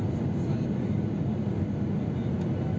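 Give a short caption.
Jet airliner's engines and rushing air heard inside the cabin during landing: a loud, steady noise as the plane comes in over the ground and rolls down the runway.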